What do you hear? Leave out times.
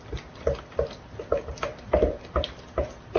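Wooden spatula stirring a thick, sticky doenjang and gochujang seasoning paste in a plastic bowl.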